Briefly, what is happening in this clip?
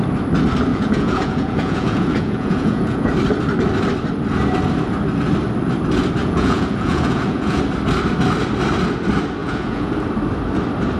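Škoda 15T low-floor articulated tram rolling slowly past on street track.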